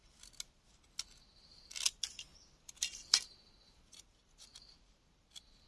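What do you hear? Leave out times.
A knife blade scraping and shaving a thin bamboo stick in a run of short rasping strokes.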